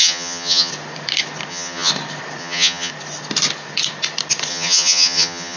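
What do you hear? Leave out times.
Plastic LEGO bricks clicking and snapping together as they are pressed onto a small build by hand: irregular sharp clicks, some in quick clusters, over a faint steady hum.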